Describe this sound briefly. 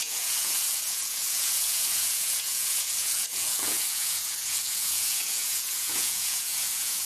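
Shredded banana blossom frying in hot oil with shallots and garlic: a steady sizzle.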